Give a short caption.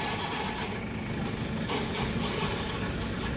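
Hydraulic breaker on a LiuGong 915E excavator hammering concrete, a rapid, steady run of blows broken by a few short pauses, with the excavator's engine running underneath.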